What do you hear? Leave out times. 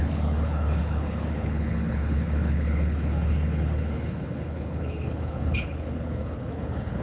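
Road traffic: motorcycles, a bus and trucks running past with a steady engine drone.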